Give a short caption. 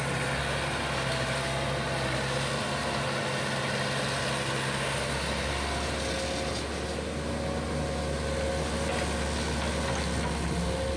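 Mini excavator's diesel engine running steadily under working load as the boom, arm and bucket swing and dig, with its tone shifting as the hydraulics work.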